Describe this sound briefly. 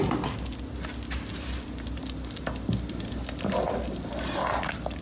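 A black spoon stirring thick, creamy chicken gnocchi soup in a stainless steel pot: soft squishing and pattering.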